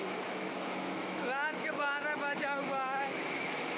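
Workshop machinery running with a steady drone and hum. A man's voice comes in over it from about one and a half seconds in.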